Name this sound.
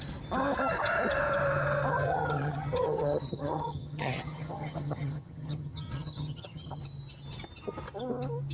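rooster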